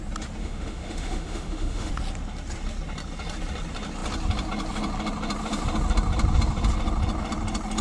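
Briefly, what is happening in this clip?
A steady machine hum runs throughout.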